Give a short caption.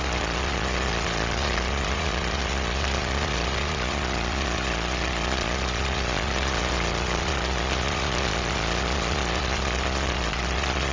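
Steady electrical hum with a buzz of many evenly spaced overtones over a constant hiss, unchanging throughout; no speech or other sound.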